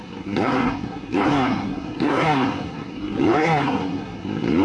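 Kawasaki Z900's inline-four engine breathing through a custom stainless header and Akrapovic silencer, revved in about five short throttle blips. Each blip jumps up sharply and falls back toward idle, the last held a little longer.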